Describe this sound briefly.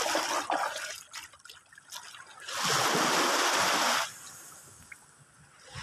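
Water poured and splashed over a large fish to wash it, in two pours.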